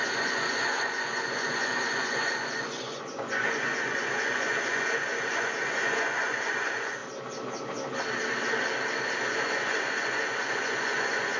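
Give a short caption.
A few clicks and knocks.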